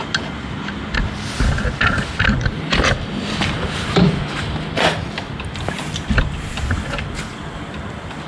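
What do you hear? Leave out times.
Scattered clicks and knocks from the controls of a Clinton 3.5 two-stroke outboard motor being handled, with the choke knob pulled and the throttle lever set before starting. A faint low steady hum runs underneath.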